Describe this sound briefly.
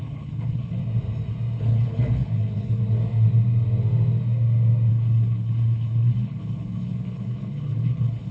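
BMW M3 race car's engine idling, heard from inside the stripped, caged cabin.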